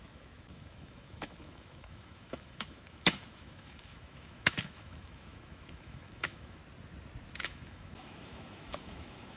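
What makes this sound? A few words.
knocks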